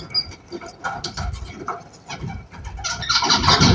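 Cockatiels in a nest box with a five-day-old chick: a few short, thin, high chirps at the start, scattered scratchy sounds, then a louder scratchy burst about three seconds in.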